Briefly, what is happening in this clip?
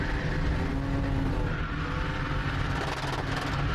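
BMW E36 325i's straight-six engine revving hard, its pitch rising, falling and holding as it drifts.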